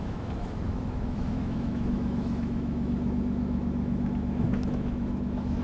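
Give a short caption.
Car engine running with road noise, heard from inside the cabin of a moving car.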